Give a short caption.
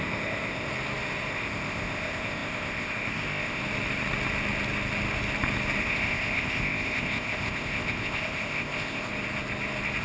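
V8 tunnel-hull jet boat running at speed, its engine a steady drone.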